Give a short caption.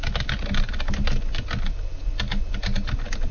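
Fast, continuous typing on a computer keyboard at around 50 to 56 words a minute, a dense run of irregular key clicks, over a steady low hum.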